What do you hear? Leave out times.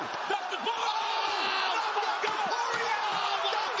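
Many voices shouting excitedly over one another, broadcast commentary with arena crowd, with a few sharp smacks among them.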